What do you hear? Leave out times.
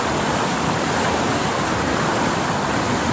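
Muddy creek in flood rushing past a low footbridge: a steady wash of fast-moving water.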